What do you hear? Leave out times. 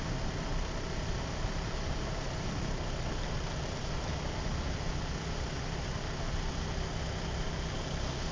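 Motorcycle riding along a road: a steady mix of engine, road and wind noise heavy in low rumble, with no sudden sounds.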